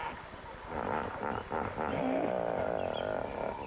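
A hippopotamus calling: a run of short grunts from about a second in, building into a longer, deeper honking call that dies away shortly before the end.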